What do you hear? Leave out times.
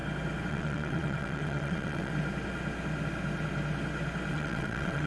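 Compact tractor's engine idling steadily, unattended, with an even hum that does not change.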